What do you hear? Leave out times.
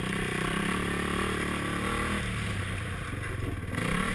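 Honda race quad's engine revving up and down with the throttle in repeated surges, over clatter and scraping from the machine on rough, muddy ground, with a few sharp knocks.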